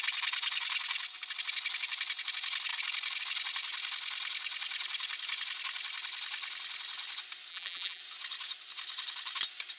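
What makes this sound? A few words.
wood sanding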